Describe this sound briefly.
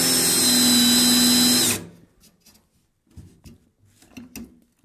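Cordless drill (Patuopro) running at full speed in two long runs.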